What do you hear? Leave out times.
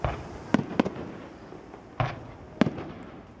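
Fireworks display.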